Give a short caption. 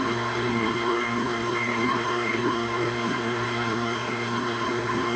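Electric stand mixer running steadily at a constant speed, its beater turning through thick cake batter of flour, eggs, sugar and oil in a steel bowl.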